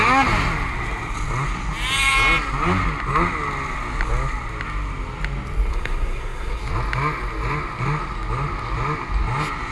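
Snowmobile engine revving up and down again and again as the rider works the throttle through deep snow, over a steady low rumble.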